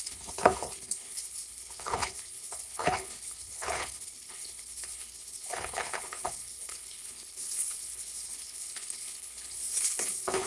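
Chopped onion sizzling in olive oil in a frying pan, a steady hiss, while a cleaver knocks on a wooden cutting board several times as more onion is cut, the sharpest knock about a second in.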